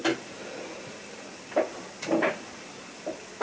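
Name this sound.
model railway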